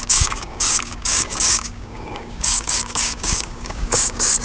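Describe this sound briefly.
Trigger spray bottle of wheel cleaner squirting onto a car wheel.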